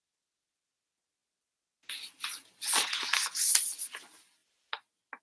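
Rustling handling noise from a paperback book being handled close to the microphone. It starts about two seconds in and lasts about two and a half seconds, then two light clicks follow.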